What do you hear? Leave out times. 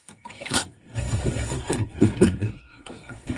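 Homemade wooden drawer being worked in its wooden cabinet and pulled open, with wood scraping and knocking against wood.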